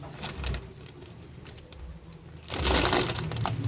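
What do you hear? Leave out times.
Plastic bag wrapped around a hand crinkling and rustling as it presses and shifts.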